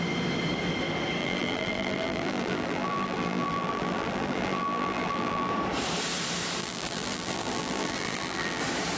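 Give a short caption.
Subway trains moving at an underground station platform.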